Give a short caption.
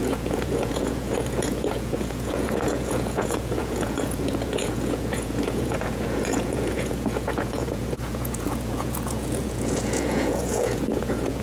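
Close-miked chewing of a Hostess Snoball, a marshmallow-and-coconut-covered chocolate cake. The chewing is soft and sticky, with many small irregular clicks.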